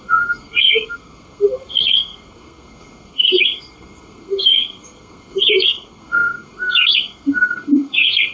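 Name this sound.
bird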